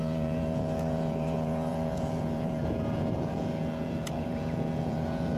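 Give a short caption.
Motor and propeller of a radio-controlled Shinden model airplane whining as it flies circuits, its pitch rising and falling as it passes, over a steady low hum.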